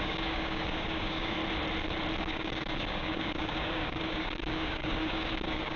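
Old truck's engine running steadily at cruising speed, heard loud from inside the cab, with a steady whine over the engine and road noise.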